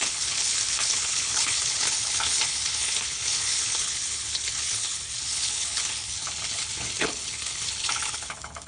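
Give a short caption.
Bacon sizzling in a frying pan, a steady hiss full of fine crackles and spits.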